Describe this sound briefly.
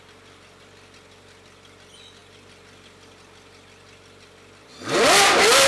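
Ferrari 458 Italia's flat-plane V8 idling steadily through a Fi Exhaust catless valvetronic exhaust with the valves open.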